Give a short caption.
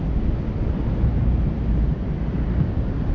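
Strong wind blowing on the microphone over breaking surf washing up the sand.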